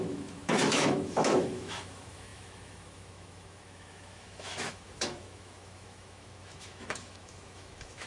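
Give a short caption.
Sheet-metal furnace cabinet and parts clanking and rattling as they are worked on by hand.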